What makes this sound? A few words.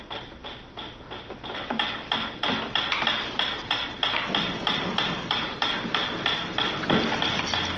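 metronome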